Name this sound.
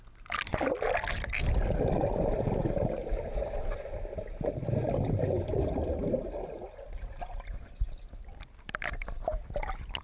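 pool water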